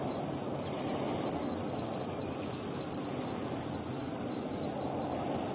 La Flotte, France - Grasshoppers
Grasshoppers singing in the pastures, with distant sound of the sea and a plane passing.